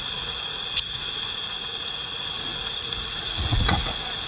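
Steady background hiss with a thin, constant high-pitched whine, broken by one sharp click about a second in and a brief low rumble near the end.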